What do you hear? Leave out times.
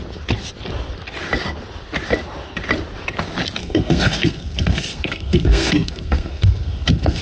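Snow brush sweeping and scraping snow off a car's windscreen and bodywork in uneven strokes, with scattered sharp knocks and clicks.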